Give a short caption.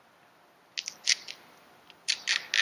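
Masking tape being peeled off a surface by hand in short, crackly rips.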